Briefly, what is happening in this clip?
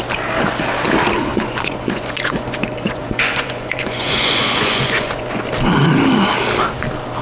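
Soft crackles and small clicks of a shrimp burger handled close to the microphone.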